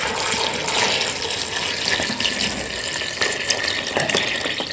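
Water poured in a steady stream into a metal pot of dried apple and apricot slices, splashing onto the fruit.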